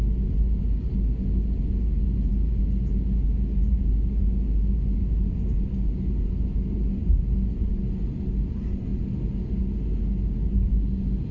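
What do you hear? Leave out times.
Steady low rumble inside the cabin of an Airbus A320neo taxiing, its engines at low taxi power, with a steady low hum under it.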